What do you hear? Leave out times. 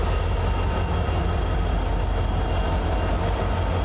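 Diesel-hauled freight train running close by, a loud steady heavy rumble throughout.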